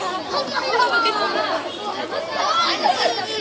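Many voices chattering at once, several of them high-pitched, as from a group of women and children talking over one another.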